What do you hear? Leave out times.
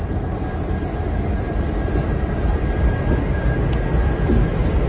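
Locomotive air horn sounding three blasts.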